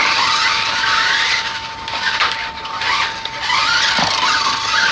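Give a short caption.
Kyosho Mini-Z RC cars' small electric motors whining and squealing, many overlapping pitches rising and falling as the cars accelerate and brake around the floor, with brief lulls.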